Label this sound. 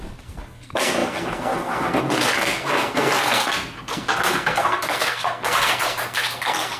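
plastic bottle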